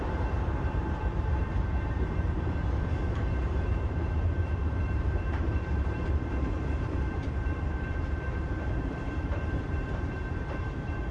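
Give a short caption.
A passenger train rolling past with a steady low rumble of wheels on rail.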